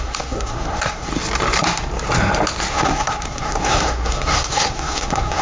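Cardboard backing of a blister pack being torn and pried away by hand, with crinkling of the clear plastic blister and many irregular sharp clicks and cracks.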